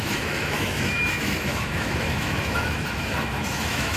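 Freight train of boxcars and refrigerator cars rolling past close by: a steady rumble and clatter of steel wheels on the rails, with a brief thin squeal about a second in.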